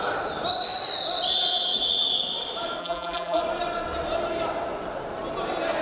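A referee's whistle is blown to stop the wrestling action. It is one high blast of about two seconds, starting about half a second in, and its pitch drops a step halfway through.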